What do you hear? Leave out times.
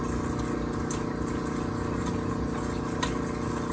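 LG front-loading washer's TurboWash circulation pump humming as it sprays water into the drum, with splashing and small droplet ticks.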